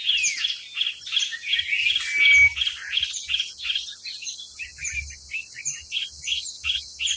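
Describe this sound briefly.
Small birds chirping.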